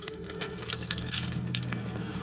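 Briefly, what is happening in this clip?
A bunch of keys jangling and clicking while a house door is unlocked, over a steady low hum.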